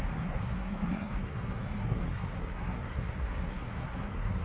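Wind buffeting the microphone on the open deck of a moving ship: a steady, unpitched low rumble.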